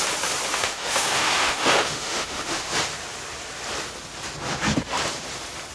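Plastic potting-mix bags rustling as they are handled, then coarse perlite pouring from its bag into a plastic tub with a soft hiss.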